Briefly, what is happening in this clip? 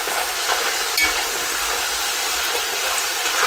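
Plantain slices deep-frying in hot oil, a faint steady sizzle, with a few light clicks as a metal fork turns them in the enamelled pot.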